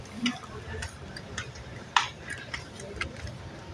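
Indoor shop ambience: a low steady background hum with scattered, irregular light clicks and ticks, one sharper click about two seconds in.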